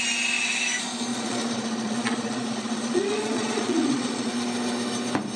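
Bandsaw running with a steady motor hum, its blade finishing a cut through a chestnut board and then running free, with a brief high squeal near the start and a sharp knock about five seconds in. The blade is dull enough that the owner thinks it needs replacing.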